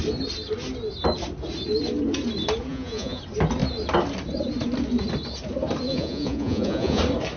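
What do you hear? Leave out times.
Many domestic pigeons cooing together in a loft of wire cages, overlapping calls that waver up and down without a break.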